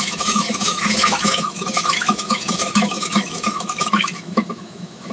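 Wooden spoon stirring sugar and water in a stainless steel pot: repeated swishing strokes through the liquid that thin out and stop about four and a half seconds in. The sugar is being stirred until it dissolves into a thin syrup.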